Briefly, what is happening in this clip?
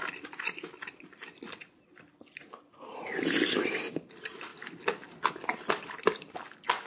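Close-miked mukbang eating sounds: a man slurping and chewing spicy beef small-intestine hot pot (gopchang jeongol) with noodles, as a dense run of small wet clicks and smacks.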